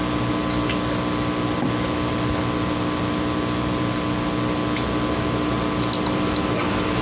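Steady hum with a few faint clicks and taps of hands and a spoon at a metal pot of rice, with one soft knock about two seconds in.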